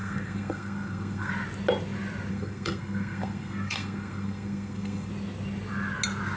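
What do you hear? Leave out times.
Wooden spatula mixing cooked rice in an aluminium pressure cooker, with a few sharp taps against the pot.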